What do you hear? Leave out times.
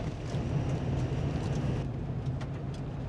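Vehicle cabin noise while driving on a gravel road: a steady low engine and tyre rumble with road hiss, and a few sharp clicks.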